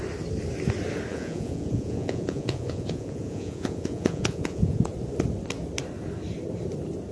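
Low rumble of wind on the microphone, with a string of faint sharp clicks from about two to six seconds in.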